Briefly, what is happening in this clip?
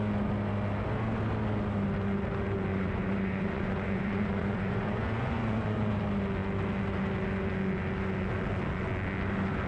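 B Stock Hydroplane's two-stroke racing outboard running steadily at speed, heard from on board, with a rushing haze of wind and water.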